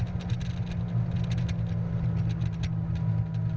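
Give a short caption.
Honda Civic's four-cylinder engine under load at track speed, heard from inside the cabin, with wind and tyre noise throughout.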